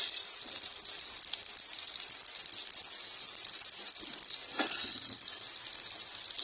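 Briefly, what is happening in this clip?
Chopped onion, garlic and pork sizzling in hot oil in an electric skillet, a steady hiss with scattered crackles.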